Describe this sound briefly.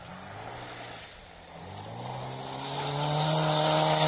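Rally car engines racing on a gravel track, revving up and down through gear changes with a rushing of tyres on gravel.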